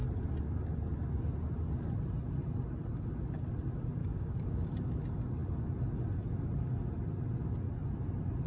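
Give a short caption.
A car driving along an open road, heard from inside the cabin: a steady low rumble of tyre and engine noise.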